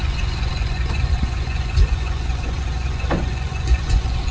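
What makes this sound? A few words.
truck engine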